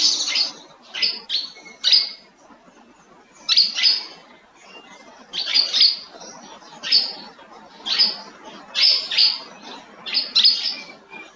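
Small birds chirping: short, high chirps in little clusters, about one cluster a second.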